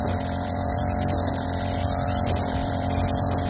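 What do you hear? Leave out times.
Backpack brush cutter's small engine running steadily at cutting speed as its string-trimmer head works through tall grass.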